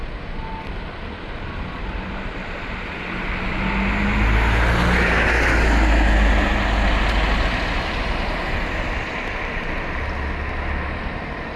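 A car driving past on the road, its sound swelling to a peak about five and a half seconds in and then fading, over a steady hum of traffic.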